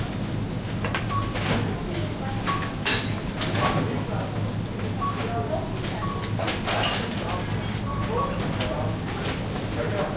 Supermarket Ambience
Ambience of a Supermarket in Switzerland.
ambience, cash, cashier, cash-register, change, checkout, field-recording, grocery, market, money, people, shop, shopping, store, supermarket, wallmart